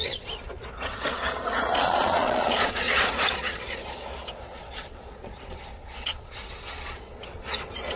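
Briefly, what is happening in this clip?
Electric 1/7-scale rally RC car on 6S battery power drifting on a loose dirt path: its tyres scrabble and slide on the grit over a rattling drivetrain.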